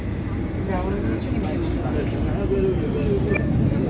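Metro train running between stations, heard from inside the passenger car as a steady low rumble. Someone coughs at the start, and passengers' voices are heard over it.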